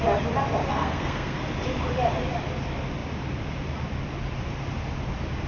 Dover, Dover, Vereinigtes Königreich - Dover ferry terminal
Dover ferry terminal, lorries, PA announcements for DFDS departure. Ambisonic recording, converted to binaural. Use of headphones recommended.
Zoom H3-VR